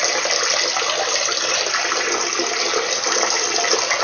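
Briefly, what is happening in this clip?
A thin stream of milk from a bottle, through a small hole cut in its top, running into the water of a toilet bowl, like a urine stream aimed at the water.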